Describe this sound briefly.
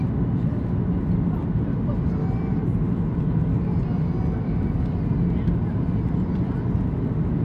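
Steady cabin drone of a Boeing 737-800 on approach with flaps extended: its CFM56 turbofans and the airflow over the fuselage make an even, deep noise. Faint passenger voices sound through it.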